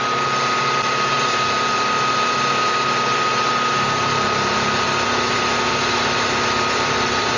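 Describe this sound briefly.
Milling machine spindle running a 1.5-inch indexable face mill across an aluminium block: a continuous cutting noise with a steady high whine, holding an even level throughout.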